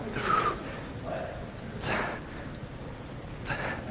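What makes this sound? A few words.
breathing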